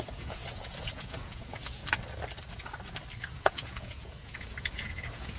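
Egg and fried rice frying in oil in a camp-stove skillet, a steady crackle of small pops and spatters. There are a few sharper clicks, the loudest about one and a half and about three and a half seconds in.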